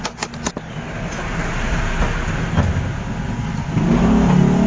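A few light metal taps on a small fan motor's shaft, then a steady low mechanical hum that swells and grows loud about two-thirds of the way in.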